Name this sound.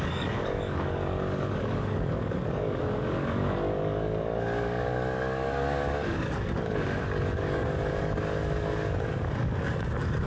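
motorcycle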